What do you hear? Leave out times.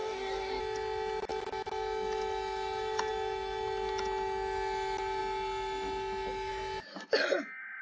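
Emergency alert sounds, three in turn.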